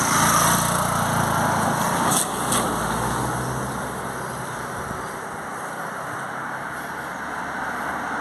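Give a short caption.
Road traffic passing close by.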